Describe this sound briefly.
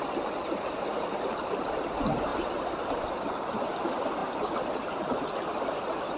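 Mountain river running fast over stones in a shallow riffle: a faint, steady rushing of water.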